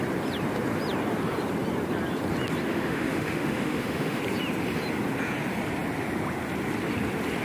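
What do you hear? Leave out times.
Steady rushing of the fast-flowing, flood-swollen Indus river's muddy current along its bank.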